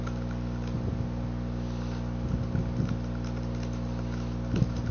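Steady electrical hum, a stack of even tones that does not change, with a few faint clicks scattered through it.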